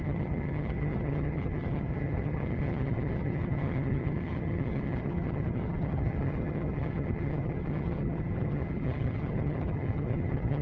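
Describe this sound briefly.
Off-road vehicle's engine running steadily while riding a dirt trail, with a steady high whine over the engine and wind on the microphone.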